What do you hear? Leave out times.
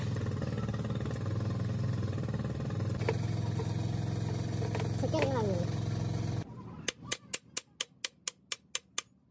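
A steady low mechanical hum with voices in the background.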